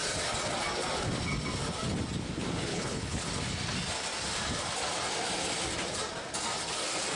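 Grain train covered hopper cars rolling past, their steel wheels rumbling and clattering on the rails. The sound eases off a little in the second half as the last car goes by.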